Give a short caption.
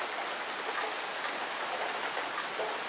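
Heavy downpour: torrential rain falling steadily, a dense, even hiss of rain on the ground.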